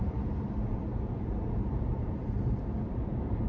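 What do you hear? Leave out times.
Steady road noise inside a car cruising on a motorway: a low rumble of tyres and engine.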